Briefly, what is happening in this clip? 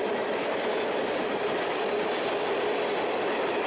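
Freight cars of a long mixed freight train rolling past close by: steady wheel-on-rail noise with clickety-clack over the rail joints and a constant squealing tone from the wheels.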